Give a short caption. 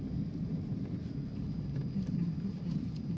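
Steady low rumble of a car's engine and tyres heard inside the cabin while driving slowly on a rough, wet rural road.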